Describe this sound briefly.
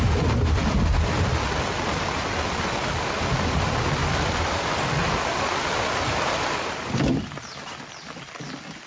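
Heavy rain falling steadily.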